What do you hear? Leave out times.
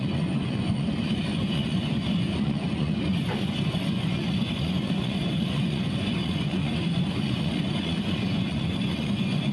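Heavy diesel machinery running steadily at a quarry, a dense continuous engine noise.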